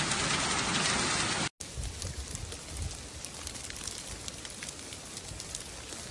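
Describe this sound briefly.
Heavy rain mixed with hail pouring down in a steady rush.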